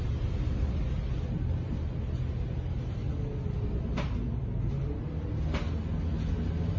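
Scania K230UB city bus heard from inside the cabin while driving: its diesel engine and ZF automatic gearbox run with a steady low drone and a faint whine. Three short sharp knocks come in the second half.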